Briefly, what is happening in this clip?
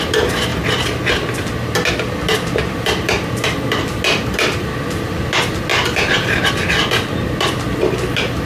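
A metal spoon stirring in a stainless steel stockpot, clinking and scraping irregularly against the pot as tomato paste is fried in oil with carrots and onions to cook off its raw taste.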